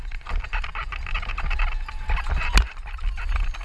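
Santa Cruz Nomad mountain bike clattering and rattling over rough, rocky trail at speed, with wind buffeting the camera microphone as a constant low rumble. A single sharp knock comes about three quarters of the way in.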